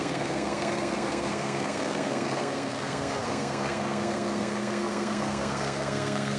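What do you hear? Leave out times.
Eurocopter AS350 B2 Ecureuil helicopter lifting off vertically and climbing away overhead: steady main-rotor beat over the high whine of its single Turbomeca Arriel turboshaft. Loud throughout.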